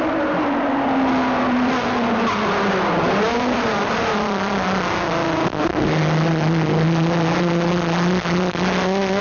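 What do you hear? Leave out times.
BMW 635 CSi race car's straight-six engine at racing speed. Its pitch climbs through each gear and drops sharply at the shifts and going into bends, about half a dozen times.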